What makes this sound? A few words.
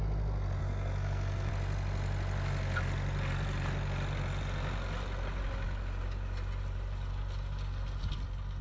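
tractor engine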